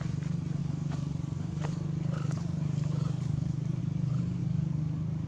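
A small engine running steadily nearby, a low drone with a fast flutter, over a few faint clicks and rustles.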